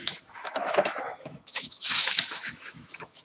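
Cardboard box and paper packaging being handled: irregular rustling and crinkling, loudest about half a second in and again past the middle, with a few sharp clicks and taps.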